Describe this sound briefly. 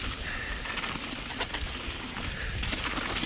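Mountain bike descending a rough gravel and rock trail at speed: tyres crunching over loose stones and the bike rattling, with many short clicks and knocks over a constant wind rumble on the microphone.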